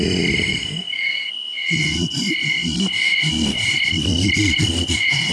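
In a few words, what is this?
cricket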